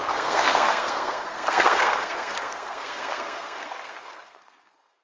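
Rushing, splashing water. It swells twice, about a second apart, then fades out near the end.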